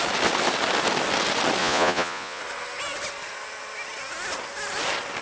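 Steady crackling hiss of wind and road noise on the microphone of a camera mounted on a slowly ridden motorcycle, easing a little about two seconds in.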